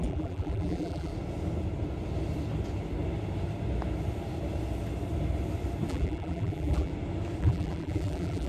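Passenger train running at speed, heard from inside the carriage: a steady low rumble with a few faint clicks.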